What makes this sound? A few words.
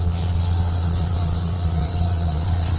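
rooster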